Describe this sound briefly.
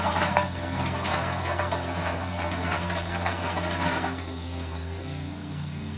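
Excavator's diesel engine running with a steady low drone while its tined skeleton bucket is shaken to sift out soil, the bucket and its linkage rattling rapidly.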